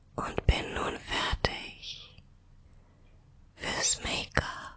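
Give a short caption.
A woman whispering two short phrases close to the microphone, with a few sharp clicks among the whispers.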